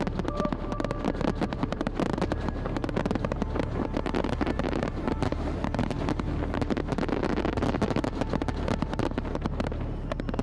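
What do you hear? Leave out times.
Aerial firework shells bursting and crackling densely, with many sharp reports overlapping.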